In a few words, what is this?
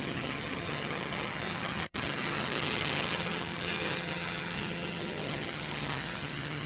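tractor engine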